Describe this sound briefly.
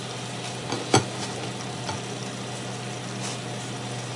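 Plastic spatula pressing and patting a puffing roti on a nonstick tawa.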